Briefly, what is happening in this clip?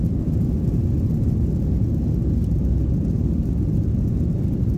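Steady low rumble inside the cabin of an Airbus A320 rolling along the runway: engine noise and the running of the wheels.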